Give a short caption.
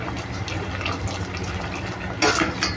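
Ladle knocking and scraping against a stainless steel pot as chopped vegetables are stirred in simmering liquid.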